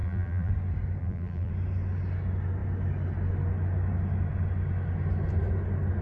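Low rumble of a jet airliner on final approach, slowly growing louder as it nears.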